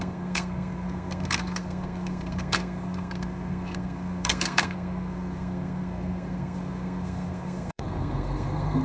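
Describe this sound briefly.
Steady drone of a diesel railcar's engine heard inside the passenger cabin, with scattered light clicks and knocks as a hand handles the metal ashtray fitted to a seat back.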